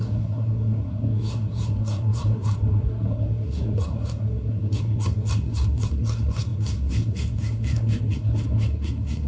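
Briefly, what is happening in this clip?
Stainless steel Karve Christopher Bradley safety razor shaving two days' stubble.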